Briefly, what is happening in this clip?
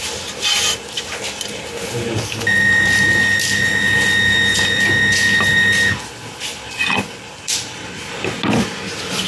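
Light handling knocks and rubs of a wooden rolling pin and thin dough on an enamel baking pan.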